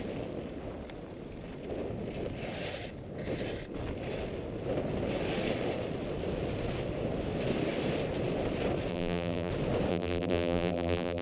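Wind buffeting the microphone of a skier moving fast downhill, with skis hissing and scraping over packed snow. The rush grows louder about five seconds in as speed picks up.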